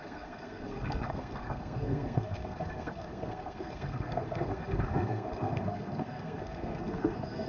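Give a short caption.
Underwater ambience heard through a submerged camera: a steady low rumble of moving water with scattered faint clicks and crackles.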